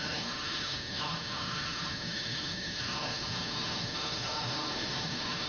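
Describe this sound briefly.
Handheld fiber laser cleaner ablating rust off carbon steel.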